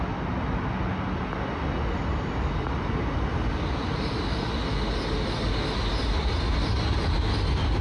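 A train moving through the station: a steady rumble that grows louder in the second half, with a high wavering whine that comes in about three and a half seconds in and fades just before the end.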